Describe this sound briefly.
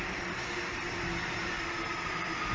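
Sydney Trains Waratah electric multiple unit running past on the line, a steady rumble of wheels on rail with a motor whine that slowly falls in pitch as the train moves away.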